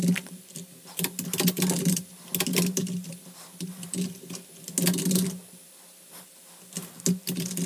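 Typing on a computer keyboard: quick irregular runs of keystrokes, with a short pause about five and a half seconds in.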